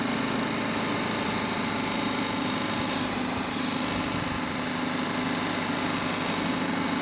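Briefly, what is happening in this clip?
BMW G310GS motorcycle's 313 cc single-cylinder engine running steadily while ridden.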